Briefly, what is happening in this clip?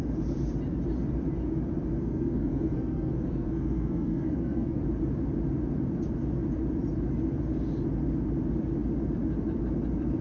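Steady roar of a Boeing 737 jet airliner in flight, heard inside the passenger cabin: engine and airflow noise with a deep rumble.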